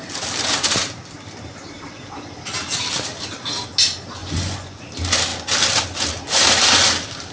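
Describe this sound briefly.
Thin clear plastic bag crinkling and rustling in irregular bursts as a kitten wriggles and plays inside it.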